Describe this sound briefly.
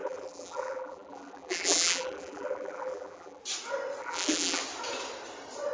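A dog barking and whining in a string of short yelps and whines.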